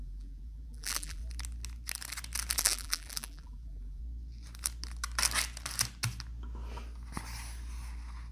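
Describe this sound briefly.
Unboxing handling noise: leatherette sunglasses cases opened and handled, and a cleaning cloth's plastic sleeve crinkled, in rustling bursts with a few sharp clicks, over a steady low hum.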